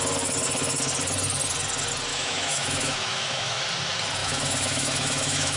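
Miyabi 5000MCD kitchen knife blade being stroked back and forth on a wet 10,000-grit waterstone, a continuous fine scraping of steel on stone. The scraping stops briefly about three seconds in while the stone is wetted, then resumes.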